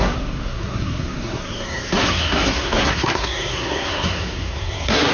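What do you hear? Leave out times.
Heavy gunfire in a pistol shootout, with many shots in quick succession.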